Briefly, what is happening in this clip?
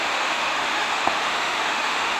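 Steady, even hiss like rain or a running fan, with a few faint soft clicks.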